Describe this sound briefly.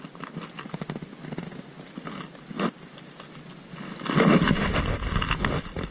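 Spinning fishing reel being cranked to retrieve line, a rapid whirring tick, with rustling handling noise on the body-worn camera.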